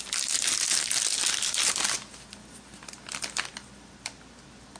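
Clear plastic bag crinkling for about two seconds as it is pulled off a small camera, then a few faint ticks as the bare camera is handled.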